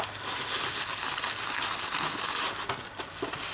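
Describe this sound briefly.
Plastic postal mailer bag and bubble wrap handled in bursts of crinkling and rustling.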